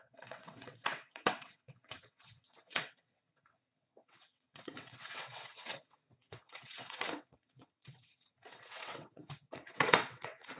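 A sealed 2016-17 Upper Deck SP Authentic hockey card box being torn open by hand: plastic wrap crinkling and cardboard tearing in irregular bursts with a few sharp rips. There is a pause about three seconds in, and the loudest rip comes about nine and a half seconds in.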